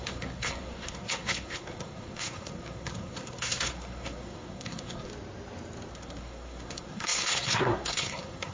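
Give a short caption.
Scattered small metallic clicks and clinks as a GFCI receptacle and its stiff copper wires are handled and a loose terminal screw is tightened back onto the black wire.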